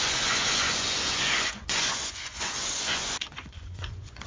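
Compressed-air wash gun spraying petrol onto a motorcycle's front drive sprocket and chain, blasting off old chain grease. It gives two long, loud hisses with a short break just before the two-second mark, then stops a little over three seconds in.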